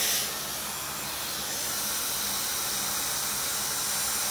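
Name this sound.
hair dryer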